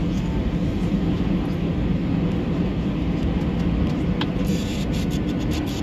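Steady low cabin rumble of an Airbus A320-214 decelerating on the runway during its landing rollout: engine noise and runway roll heard from a rear window seat.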